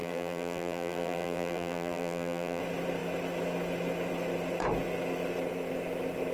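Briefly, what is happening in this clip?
De Havilland Turbo Otter floatplane's turboprop engine running steadily as the plane taxis, a constant whine and hum with several steady tones.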